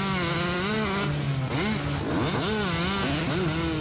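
An engine revving up and down again and again, its pitch rising and falling in waves with a few quick sharp climbs midway.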